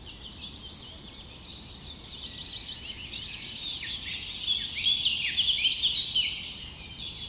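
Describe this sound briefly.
Many songbirds singing together in a dense, continuous chorus of rapid chirps and trills.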